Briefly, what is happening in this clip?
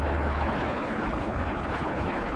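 Steady outdoor background noise of road traffic, a continuous hiss with a low rumble underneath.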